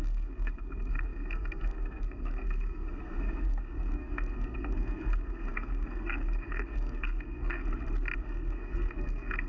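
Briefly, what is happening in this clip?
Steady wind rumble on the microphone and tyre noise from a bicycle riding over a rough asphalt trail, with frequent small irregular rattling clicks.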